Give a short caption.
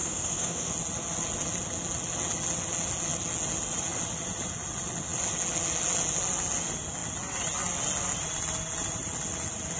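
Small quadcopter drone's electric motors and propellers running in flight, heard from its own onboard camera: a steady buzz with a high whine, its pitch shifting slightly now and then as the drone manoeuvres.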